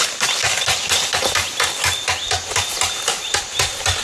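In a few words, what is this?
tapping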